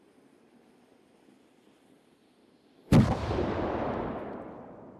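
A black powder salute fired from an upright thundermug goes off with one loud bang about three seconds in, followed by a long rumbling echo that fades over about two seconds.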